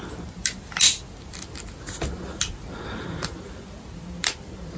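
A few sharp metallic clicks from handling a Webley Mk I air pistol, the loudest about a second in with a brief ring after it, and fainter ones later.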